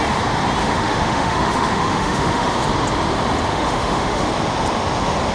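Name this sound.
river rapids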